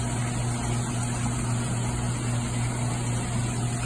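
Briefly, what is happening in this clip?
Steady low hum of aquarium pumps and filtration equipment running, with a constant low tone that does not change.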